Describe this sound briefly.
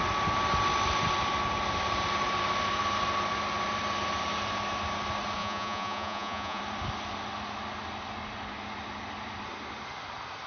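New Holland T8 tractor's six-cylinder diesel engine working under load as it pulls a ripper bedder through the soil, with a steady whine over the engine.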